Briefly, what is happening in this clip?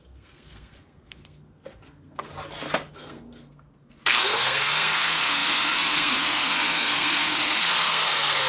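A few light handling clicks and knocks.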